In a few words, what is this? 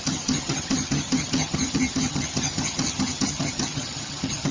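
coloured pencil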